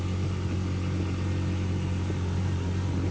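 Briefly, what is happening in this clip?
Engine of an open-sided passenger vehicle running at a steady pace, heard from inside the cab as an even, unbroken hum.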